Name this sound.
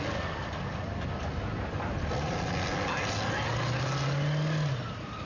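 truck engine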